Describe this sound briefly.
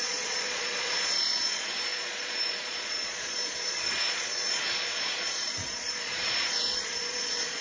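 Dyson DC16 (Root 6) cordless handheld vacuum running steadily with its crevice tool along carpeted stair edges: a steady motor whine over a rush of air, with a few light knocks.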